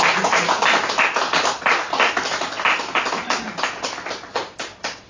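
Audience applause, a patter of hand claps that thins out and fades over a few seconds.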